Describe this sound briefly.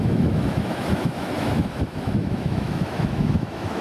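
Heavy storm surf breaking and surging at a tidal-surge high tide, a continuous loud wash of sea noise, with wind buffeting the microphone in gusts.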